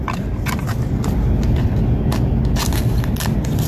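Trading cards being handled: a string of light, irregular clicks and crinkles of cards and plastic card sleeves over a faint low hum.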